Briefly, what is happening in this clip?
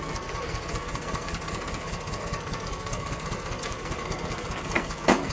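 Farm tractor engine running steadily with an even knock, working the hydraulics that tip a trailer-load of firewood.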